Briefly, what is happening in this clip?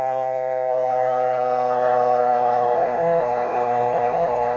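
Home-built pulse motor running at low speed, its pulsed drive coil giving a steady pitched hum rich in overtones.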